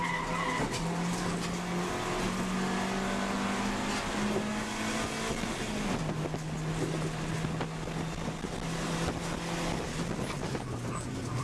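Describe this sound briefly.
A 2002 Honda Civic Si's engine, heard from inside the cabin at full race pace. Its pitch climbs and drops several times through gear changes.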